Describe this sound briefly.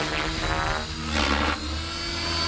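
Blade Fusion 550 electric RC helicopter in flight, its rotor blades and motor whirring with a pitch that rises and falls as it moves and manoeuvres.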